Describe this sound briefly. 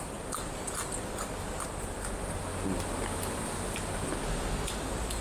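Close-up eating sounds: people chewing with open-mouthed smacks and wet mouth clicks while eating grilled chicken and raw long beans by hand.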